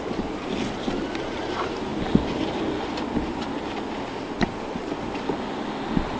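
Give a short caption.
A throw ball and its line tossed up into a beech tree.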